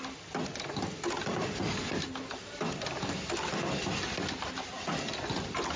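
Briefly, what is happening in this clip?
Automatic ultrasonic face-mask ear-loop welding machine running: a dense, irregular clatter of sharp mechanical clicks and knocks from its moving parts.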